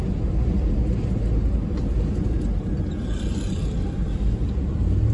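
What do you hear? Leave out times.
Steady low rumble of a moving car heard from inside the cabin, tyres on the road and engine.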